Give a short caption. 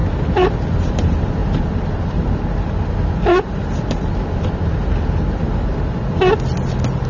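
Steady low rumble of a car's engine and tyres on a snow-covered road, heard inside the cabin.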